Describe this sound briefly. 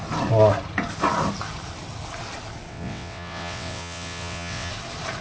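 A wooden spoon stirring shredded meat through fresh cream in a cast-iron pan: quiet, wet scraping and squelching.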